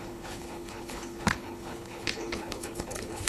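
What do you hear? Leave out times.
Sheets of lined notebook paper being handled and flipped, giving a few short sharp snaps and rustles.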